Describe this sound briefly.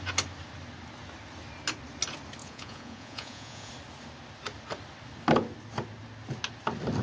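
Scattered metallic clinks and knocks of hand tools and parts being handled during car repair work.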